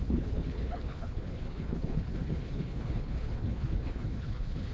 八德埤塘自然生態公園, Taoyuan City - in the Park
in the Park, Thunder, Traffic sound, Tourists
Bade District, Taoyuan City, Taiwan, 4 July 2017